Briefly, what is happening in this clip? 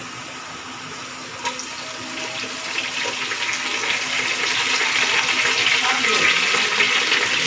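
Sliced onions frying in hot oil in a pot.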